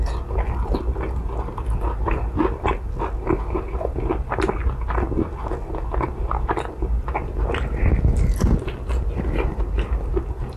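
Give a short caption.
A person chewing and biting into a sauced chicken wing up close: many small wet mouth clicks throughout.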